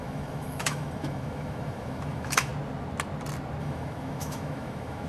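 HK G36 rifle being cleared after firing: several sharp metallic clicks, one at a time and a second or so apart, as the magazine and action are worked to make it safe.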